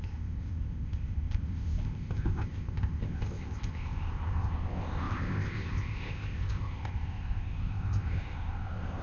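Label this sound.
car engine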